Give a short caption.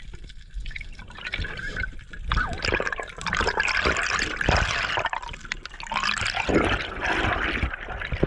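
Underwater camera audio: a muffled low rumble of water with scattered clicks and knocks.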